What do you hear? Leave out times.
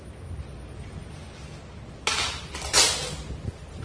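Packaging being handled while a parcel is packed: a few short, scratchy rustles.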